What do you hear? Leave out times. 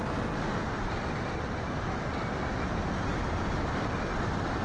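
Wind and motor noise rushing over the onboard camera microphone of a model airplane in flight: a loud, even roar with no clear pitch.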